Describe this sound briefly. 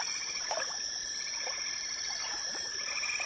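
Night chorus of frogs and insects.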